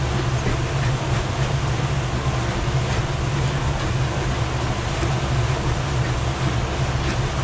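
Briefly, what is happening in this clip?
Boat engine running steadily underway, a low drone with the rush of wind and wake over it.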